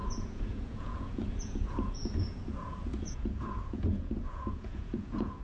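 Feet stepping and tapping on an outdoor mat in an uneven rhythm during standing knee raises. Birds call in the background: a short note repeating about once a second and a few brief high chirps.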